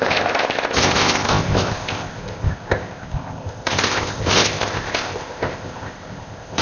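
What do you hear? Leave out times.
Aerial fireworks bursting one after another in booms and crackles.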